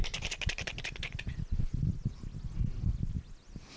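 A fast run of sharp clicks for about a second and a half, then scattered soft low thumps and rustles of a handheld microphone being moved in the hand.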